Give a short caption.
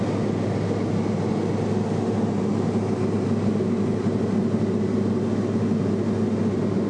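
Cessna Silver Eagle's turboprop engine and propeller droning steadily in flight, heard inside the cabin as a loud, even hum with a faint high whine above it.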